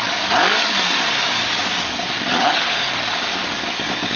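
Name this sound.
motorcycle engine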